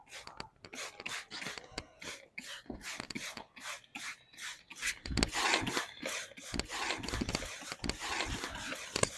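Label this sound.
scrubbing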